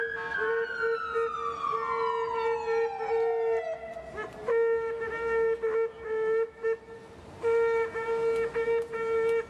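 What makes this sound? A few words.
siren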